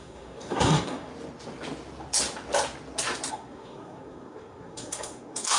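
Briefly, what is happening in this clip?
Off-camera kitchen handling noises.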